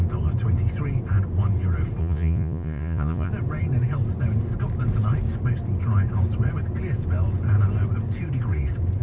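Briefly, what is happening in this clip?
Steady low rumble of a car driving, heard from inside the cabin, with a radio broadcast talking faintly over it.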